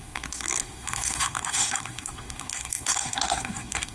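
A metal Poké Ball collector's tin being handled and prried open by hand, with irregular light clicks, scrapes and crinkling.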